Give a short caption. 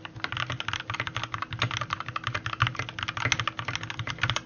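Rapid typing on a Skyloong GK61X 60% mechanical keyboard fitted with Tealios V2 linear switches, lubed with Krytox 205g0 and filmed, on 65 g TX springs, with PBT doubleshot keycaps.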